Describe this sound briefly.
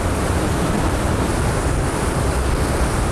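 Waterfall and rocky mountain stream, water rushing steadily and loudly.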